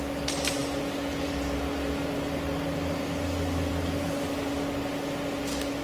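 Steady low electrical or fan hum over an even hiss of room noise, with a few faint clicks about half a second in and again near the end.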